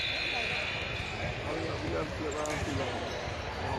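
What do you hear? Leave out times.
Basketball bouncing on a hardwood gym floor during a free throw, under echoing crowd voices in a large hall.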